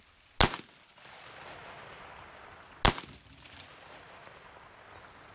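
Marlin Model 336 .30-30 lever-action rifle fired twice, about two and a half seconds apart, at a concrete block. Each shot is a sharp report with a short echo.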